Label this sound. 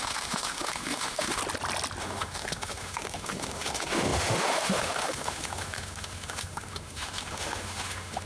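sea waves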